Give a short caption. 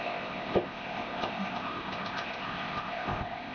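An old Express electric lift car travelling between floors, with a steady whine and rumble from its machinery.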